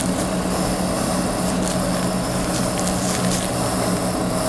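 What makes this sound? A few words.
electrical hum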